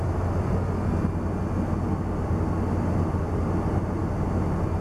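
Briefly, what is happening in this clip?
Steady cabin noise of an airliner in flight, heard inside its lavatory: an even low drone with a strong deep hum and a rushing haze above it.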